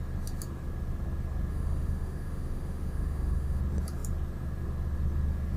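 Computer mouse clicks: a pair of quick clicks about half a second in and a short cluster of clicks around the middle of the second half, over a steady low hum.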